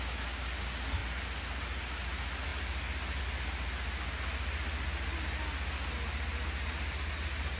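Waterfall cascading down a steep rock face: a steady rushing hiss, with a constant low rumble underneath.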